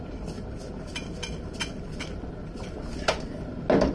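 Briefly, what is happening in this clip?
Metal tea canister and its lid being handled: scattered clicks and knocks.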